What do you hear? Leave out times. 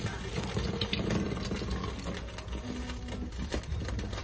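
Water poured in a stream from a metal cup into a stockpot of gravy, splashing in while a wooden spoon stirs the pot.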